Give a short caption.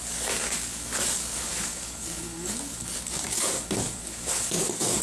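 Bubble wrap crinkling and rustling as it is pulled off a cardboard gas-stove box, in several louder bursts.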